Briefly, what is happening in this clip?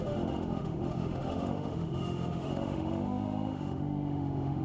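1965 Yamaha YG5 Trail Master's 72cc two-stroke single-cylinder engine running as the bike is ridden.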